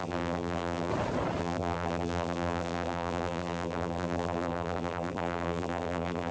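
Small fishing boat running at speed across open water: a steady outboard engine drone mixed with rushing water off the hull and wind buffeting the microphone.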